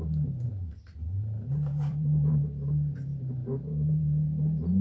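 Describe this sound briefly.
Fisher & Paykel Smart Drive washing-machine motor run as a generator, its rotor being turned: a low humming drone whose pitch rises and falls with the rotor's speed.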